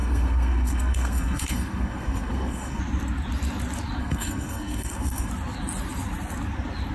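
Close-up handling noise of fingers working monofilament fishing line and small silicone float stoppers: soft rubbing and rustling, with a sharp click just under a second in and a quick double click just after, then lighter ticks.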